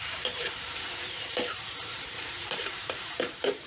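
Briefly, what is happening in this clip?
Metal spatula knocking and scraping against a steel wok many times over as eggs and vegetables are stir-fried, with a frying sizzle underneath.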